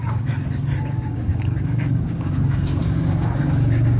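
Dogs panting close by, a quick steady breathing rhythm, with a few small clicks and squeaks from their mouths.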